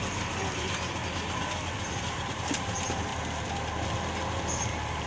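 Auto-rickshaw engine running steadily with road noise, heard from the open-sided passenger seat.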